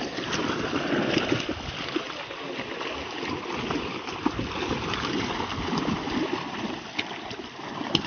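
Water splashing and churning as many fish thrash and leap inside a fishing net drawn in close, with a few sharper splashes among the steady spatter.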